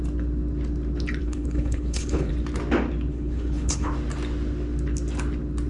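A person chewing and eating at close range, with small soft clicks and crackles of food being handled, over a steady low hum.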